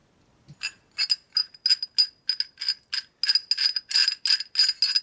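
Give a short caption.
Steel parts of an antique Whitman & Barnes monkey wrench clinking and ringing as it is handled and assembled. A few clinks.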